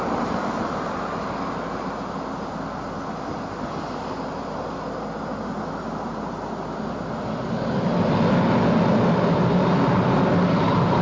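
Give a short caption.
Boeing 737-800 jet's CFM56-7B turbofan engines at takeoff.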